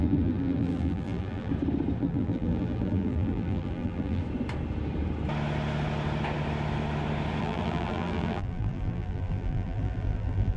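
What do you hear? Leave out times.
Diesel locomotive and rail wagons hauling the Soyuz-FG rocket transporter: a steady low engine drone with the rumble of the train on the track.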